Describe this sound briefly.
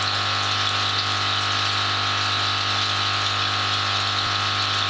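Aquarium pump running, a steady hum with a constant hiss of moving water.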